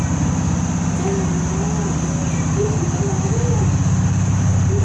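Steady high-pitched insect chirring over a low, pulsing hum that grows louder toward the end.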